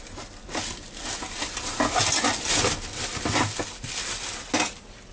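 Plastic bag rustling and crinkling in irregular bursts as hands rummage through it, with a couple of short knocks.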